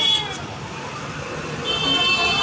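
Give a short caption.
Voices of people talking in the background, no one close to the microphone.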